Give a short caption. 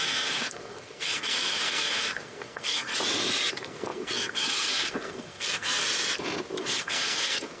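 Rapid chain-vaping on a rebuildable dripping atomizer with a 0.32-ohm coil build.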